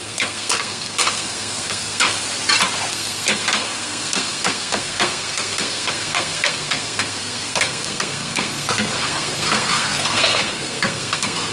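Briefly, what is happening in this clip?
Diced tofu frying in a large round pan with a steady sizzle.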